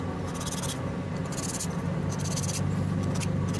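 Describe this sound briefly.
Hand nail file rasping across cured acrylic nails in short runs of strokes, shaping and sharpening them, over a steady low hum.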